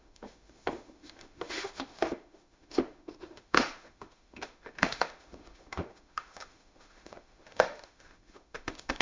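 Irregular plastic clicks, knocks and crinkling as the plastic-wrapped battery pack and the metal trolley handle are shifted and pressed into place inside an electric unicycle's shell. The sharpest knocks come about 3.5 s in and again about 7.5 s in.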